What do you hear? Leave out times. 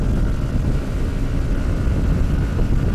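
Motorcycle engine running at high, steady revs at speed, with heavy wind rumble on the microphone.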